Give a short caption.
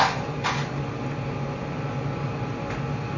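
Restaurant room tone with a steady low hum. Over it come a few sharp clicks and clinks of chopsticks and tableware.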